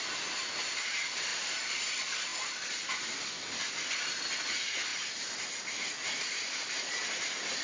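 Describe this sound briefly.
Freight cars rolling past on steel wheels: a steady rolling rattle with a thin, high-pitched wheel squeal and scattered clacks over the rail joints.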